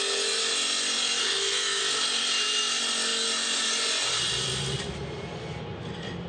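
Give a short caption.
Table saw running steadily.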